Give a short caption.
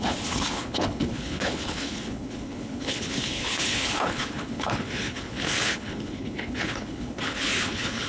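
Hands handling a vinyl album's glossy booklet and sleeve.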